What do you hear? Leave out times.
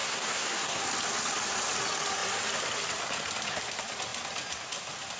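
Miniature-railway train running past.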